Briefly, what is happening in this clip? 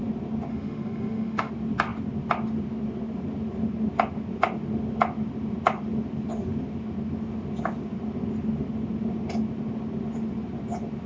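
Kitchen knife chopping tomatoes on a wooden cutting board.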